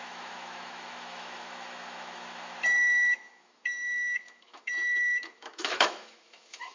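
Samsung microwave oven running with a steady hum that stops about two and a half seconds in, followed by three loud end-of-cycle beeps about a second apart, signalling the heating is done. Then the door is pulled open with a sharp clunk.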